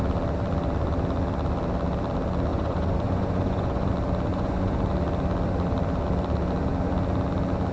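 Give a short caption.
Comco Ikarus C42C microlight's engine and propeller droning steadily in cruise flight, at an even pitch throughout.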